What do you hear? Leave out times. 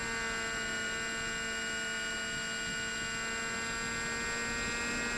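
A model plane's motor and propeller whining steadily, heard close up from the onboard camera over wind rush, its pitch wavering slightly.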